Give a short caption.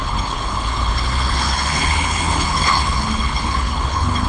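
Field recording of a busy city street intersection: steady traffic rumble and engine noise, pretty noisy throughout.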